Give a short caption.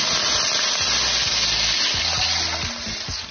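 Water poured into a hot wok of garlic fried in oil.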